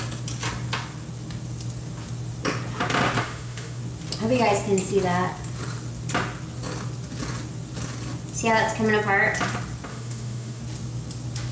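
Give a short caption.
A metal fork scraping strands of cooked spaghetti squash from its halves, in repeated light scrapes and clicks.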